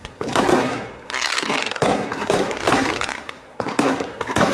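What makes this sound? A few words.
fireworks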